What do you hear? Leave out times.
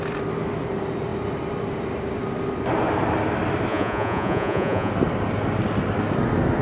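Steady distant engine drone over outdoor background noise, with one held tone.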